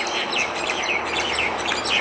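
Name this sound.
bird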